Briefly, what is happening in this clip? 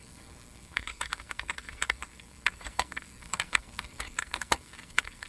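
Typing on an old iMac keyboard.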